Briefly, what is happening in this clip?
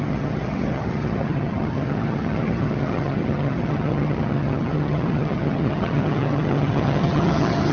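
City street traffic: a steady wash of road-vehicle noise.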